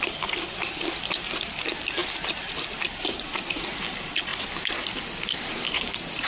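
Close-up chewing and crunching of a small, firm green fruit being bitten and eaten: a string of short, crisp crunches at irregular intervals.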